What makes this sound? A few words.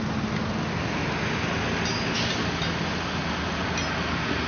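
road traffic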